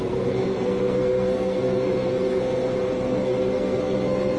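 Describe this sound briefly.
Peterbilt V100 heavy wrecker's diesel engine running with its hydraulic winch pulling cable under load. It makes a steady drone with several whining tones that slowly slide in pitch.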